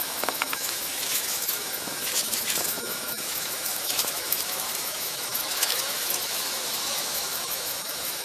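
Steady high-pitched insect calls in the background, with scattered soft clicks and rubbing from hands pressing a rubber keel guard onto the boat's fiberglass hull.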